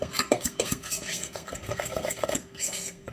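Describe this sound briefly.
A metal fork stirring flour and dry spices in a stainless steel bowl.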